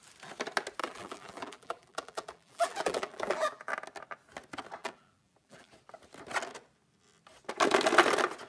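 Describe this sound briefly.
Fingers tapping, rubbing and scraping on a hollow plastic toy house, with several longer bursts of scraping and rattling as it is handled.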